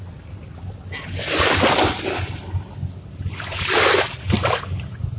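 Small waves washing up on a sandy shore: two hissing swashes, each about a second long, a couple of seconds apart.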